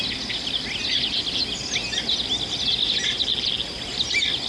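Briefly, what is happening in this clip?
Many birds chirping and calling at once, a busy chorus of short high notes.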